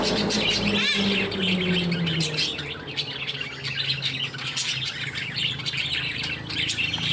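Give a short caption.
Baby chicks and ducklings peeping in quick, short high chirps throughout.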